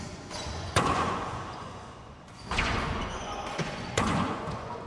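Small rubber handball struck by hand and rebounding off the walls and wooden floor of an enclosed four-wall court. There are about four sharp smacks one to two seconds apart, each with a short echo.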